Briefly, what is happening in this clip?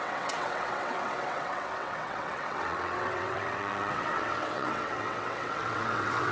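Small boat's outboard motor running under way with water and wind hiss.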